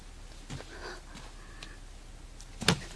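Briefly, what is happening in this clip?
A woman's pained gasps and ragged breathing.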